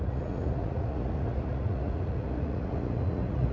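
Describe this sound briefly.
Freight train cars rolling steadily across a steel girder bridge: a continuous rumble of wheels and car bodies.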